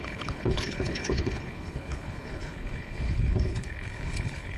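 Scattered small clicks and light knocks of hands handling and unhooking a speckled seatrout on a small fishing boat, over a low steady rumble.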